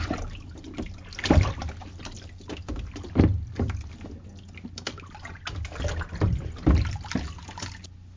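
Dishes being hand-washed in a sink of soapy water: irregular sloshing and splashing with a few louder splashes. It cuts off suddenly just before the end.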